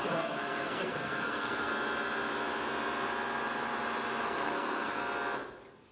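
A pack of small bristlebot brush robots buzzing across a tiled floor: their vibration motors whir together as a steady hum of many close pitches. The hum dies away near the end.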